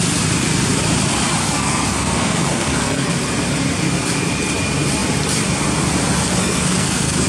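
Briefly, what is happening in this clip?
Steady low rumbling outdoor background noise.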